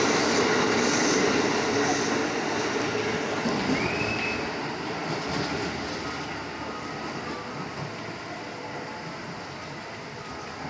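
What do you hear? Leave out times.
A JR 205 series electric commuter train moves past along the platform.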